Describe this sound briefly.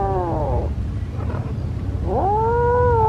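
Kitten meowing.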